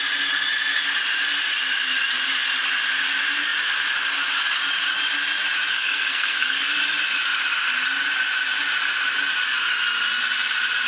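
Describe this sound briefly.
BMW E36 3 Series drifting in continuous circles: a long, unbroken tyre squeal that slowly drops in pitch, over the engine held at high revs, rising and falling with the throttle.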